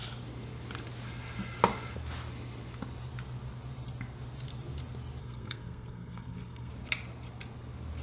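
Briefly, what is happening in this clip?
Handling clicks and taps as the small plastic case, chassis and parts of a pocket transistor radio are fitted back together.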